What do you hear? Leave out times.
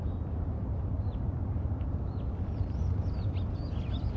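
Eurasian tree sparrows chirping at an evening roost in a hedge.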